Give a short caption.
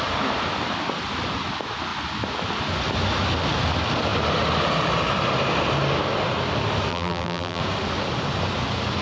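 Road traffic on a snow-covered street: a bus passing.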